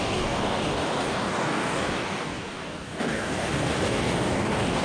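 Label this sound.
ocean waves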